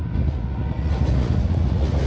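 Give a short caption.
Autorack freight cars rolling past close by: a heavy, steady low rumble of steel wheels on rail with scattered clacks, and wind buffeting the microphone.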